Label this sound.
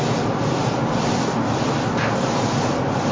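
paint roller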